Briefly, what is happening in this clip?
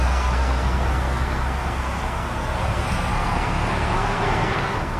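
Airbus A380-800's four jet engines at taxi power, a steady rumble and hiss.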